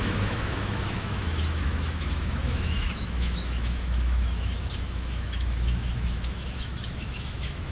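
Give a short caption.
Scattered short bird chirps over a low, uneven rumble.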